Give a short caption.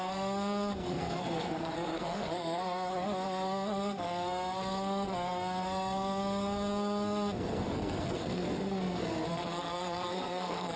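A two-stroke shifter kart engine heard from onboard at racing speed.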